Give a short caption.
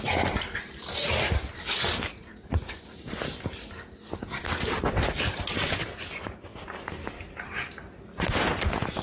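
Two dogs play-fighting, a small one and a larger one, making irregular bursts of dog noise.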